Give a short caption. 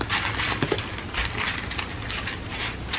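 Several cats crunching dry kibble from paper plates: quick, irregular crunches and clicks throughout.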